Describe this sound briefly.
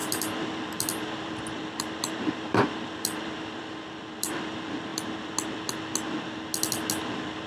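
Scattered computer keyboard and mouse clicks, some in quick runs of two or three.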